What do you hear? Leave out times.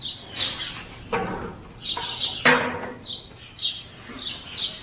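Small birds chirping in short, repeated high calls, with a few sharp knocks and clatter from a bucket being handled.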